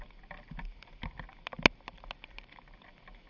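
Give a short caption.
Off-road motorcycle engine running and revving up and down as it rides, heard close up from the bike.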